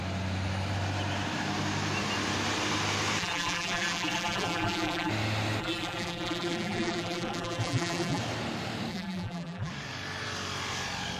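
Diesel engine of a medium tour bus pulling up a steep slope, running loud and steady at an even pitch, then fading as the bus moves away near the end.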